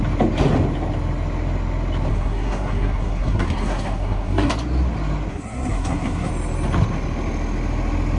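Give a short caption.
Iveco ACCO side-loader garbage truck running at the kerb while its hydraulic side arm lifts and empties wheelie bins, with a steady diesel drone.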